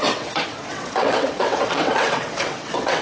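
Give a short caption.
Metal cooking utensils and dishes clattering.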